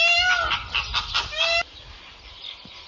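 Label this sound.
flamingo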